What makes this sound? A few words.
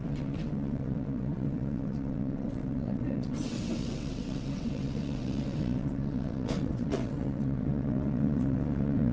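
electric train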